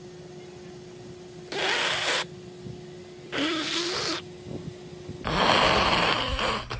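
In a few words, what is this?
breath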